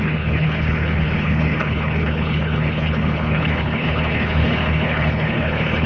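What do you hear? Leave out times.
John Deere 5310N tractor's three-cylinder diesel engine idling steadily.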